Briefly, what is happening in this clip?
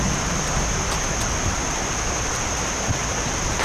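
Steady outdoor background noise with a constant high-pitched hum, and a few faint clicks and soft rustles from a catfish being filleted with a small knife on paper over a glass table.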